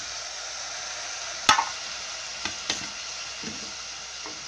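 Onions, garlic, ginger and freshly added chopped tomatoes frying in oil in a pressure cooker, giving a steady sizzle. A few sharp knocks cut through it, the loudest about one and a half seconds in.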